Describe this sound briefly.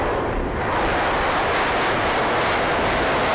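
McDonnell Douglas RF-4E Phantom II's twin General Electric J79 turbojets running with a steady high whine.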